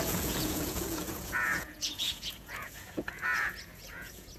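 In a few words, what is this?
crow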